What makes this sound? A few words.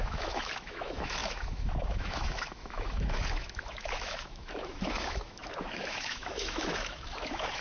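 water splashing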